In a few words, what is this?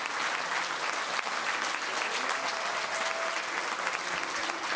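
audience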